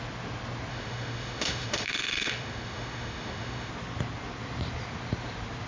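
A toco toucan's bill tapping on a painted wooden tabletop: a sharp click, then a quick rattle of taps about two seconds in, and a few more single clicks later.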